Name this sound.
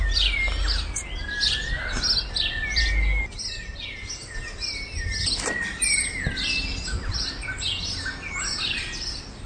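bird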